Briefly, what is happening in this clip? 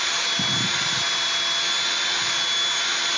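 Cordless drill running at a steady speed with its bit in the hosel of an iron head, clearing out leftover glue from the pulled shaft.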